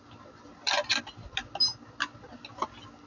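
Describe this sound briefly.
Metal canteen with its nesting cup and stove knocking and clicking as it is packed into its cloth carry bag: a few irregular light metal clicks and knocks.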